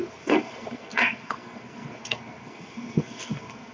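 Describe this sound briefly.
Spoon stirring thick, sticky cookie dough in a plastic bowl: irregular squelching and scraping, with a few sharper knocks of the spoon against the bowl.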